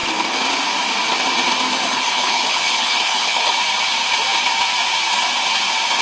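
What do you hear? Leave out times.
Sawmill band saw running steadily while ripping planks, a continuous hissing whine with several steady tones that does not let up.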